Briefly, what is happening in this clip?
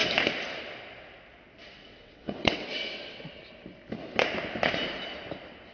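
A low rumble of movement on the camera microphone.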